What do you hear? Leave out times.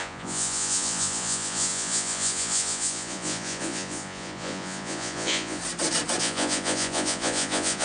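Brisk hand scrubbing on the surface of an antique steamer trunk.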